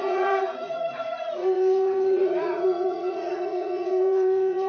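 Conch shell (shankha) blown in long, steady, single-pitched blasts: one ends about half a second in, and after a short break a second blast is held for about three and a half seconds.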